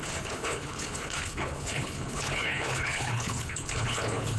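Wet squelching and squishing of a bare hand kneading chicken pieces through a thick cream-and-yogurt marinade in a plastic bowl, in irregular short squishes, with a low steady hum underneath.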